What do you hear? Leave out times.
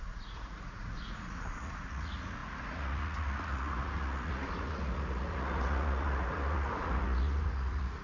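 Outdoor background with birds chirping.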